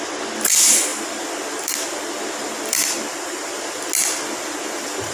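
TIG welding arc with argon shielding gas, fusing a seam in thin metal sheet without filler rod: a steady hum broken by four short hisses about a second apart, the first the longest and loudest.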